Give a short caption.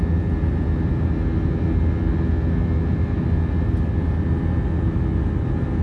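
Jet airliner cabin noise in the climb.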